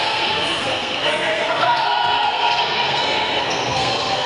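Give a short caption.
Basketball being dribbled and bounced on a wooden court in a large sports hall, with players' shoes squeaking as they run and cut, and players calling out.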